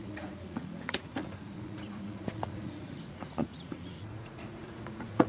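Plastic push-pin trim clips on a car's bumper top being prised out with a flathead screwdriver: several sharp plastic clicks, the loudest near the end, over a steady low hum.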